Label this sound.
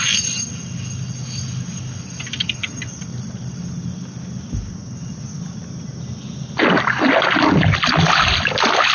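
fish splashing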